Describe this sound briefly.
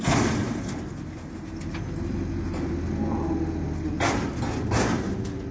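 Front-loader garbage truck's diesel engine revving to drive the hydraulic arms as a dumpster is lifted over the cab, with several loud metal bangs as the bin is shaken and dumped.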